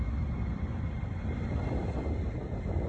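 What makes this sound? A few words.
jet engine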